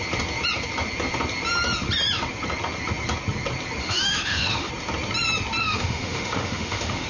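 A dog's squeaky tennis ball squeaking several times, short high falling squeaks, some in quick pairs. Under them runs the steady hum of a KitchenAid stand mixer kneading bread dough with its dough hook.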